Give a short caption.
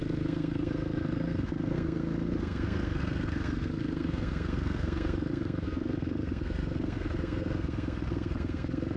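Dirt bike engine running while being ridden off-road.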